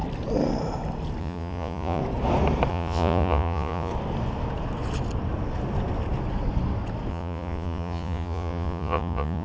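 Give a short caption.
Steady wind rumble on the microphone over river water, with a few short knocks scattered through.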